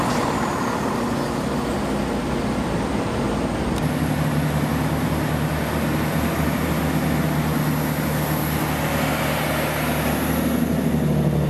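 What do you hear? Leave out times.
Diesel train engines running steadily with a low, even engine note.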